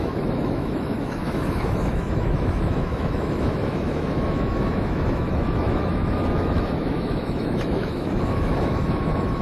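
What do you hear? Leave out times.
Go-kart engine running hard, with heavy wind rushing over the microphone.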